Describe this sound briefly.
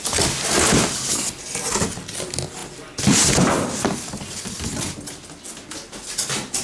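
Irregular knocks, thumps and rustling from a heavy cardboard case of trading-card boxes being handled and opened.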